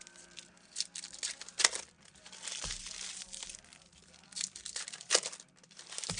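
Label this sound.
card pack wrapper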